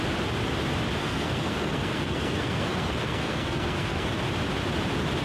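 Wide, stepped waterfall pouring over rock ledges into a pool: a steady, even rush of falling water.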